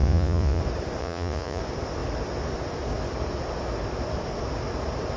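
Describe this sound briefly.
Steady chirring of insects in the trees at the water's edge.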